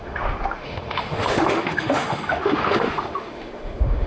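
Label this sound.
water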